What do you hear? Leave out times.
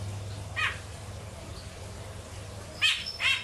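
Short, high animal calls, each sliding down in pitch: four of them.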